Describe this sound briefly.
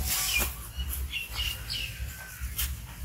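Birds chirping in short, scattered calls, with a few sharp clicks and a low rumble underneath.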